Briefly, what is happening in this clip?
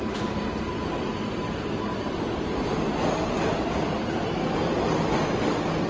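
R188 subway train of the 7 line running along the rails with a steady rumble and a faint high wheel squeal.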